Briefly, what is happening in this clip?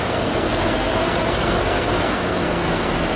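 Fendt 724 tractor's six-cylinder diesel engine running under load while pulling a six-furrow reversible plough.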